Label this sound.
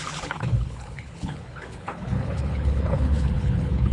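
splash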